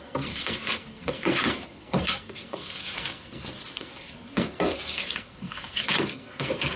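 A mixing utensil scraping and sloshing through thick cake batter in a plastic bowl, with irregular strokes as dry flour is folded into the wet mix by hand.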